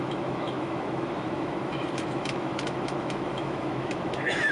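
Steady roar of a Boeing 737-800's CFM56 engines and the airflow, heard inside the passenger cabin from a window seat beside the engine. A few faint ticks come around the middle, and a short, sharp noise comes near the end.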